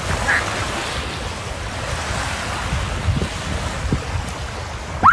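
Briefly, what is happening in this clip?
Wind with small waves washing on a sandy sea shore.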